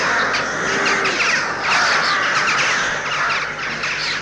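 Birds chirping: many short, quick calls overlapping in a steady chorus.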